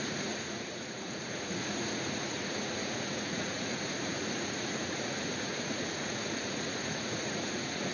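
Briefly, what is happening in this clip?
Steady rush of a rocky mountain stream's flowing water.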